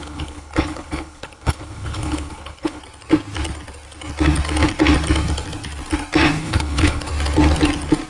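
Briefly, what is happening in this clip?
Typing on a computer keyboard.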